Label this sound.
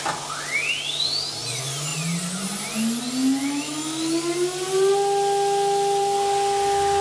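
CNC spindle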